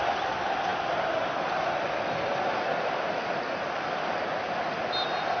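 Football stadium crowd noise: thousands of spectators making a steady, even din of many voices.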